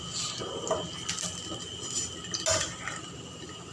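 A few clinks and scrapes of a steel slotted spoon against a non-stick frying pan, the loudest about two-thirds of the way through, over the faint sizzle of a medu vada shallow-frying in oil.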